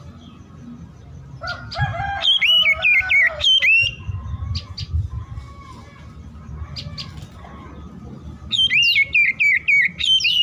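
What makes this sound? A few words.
magpie-robin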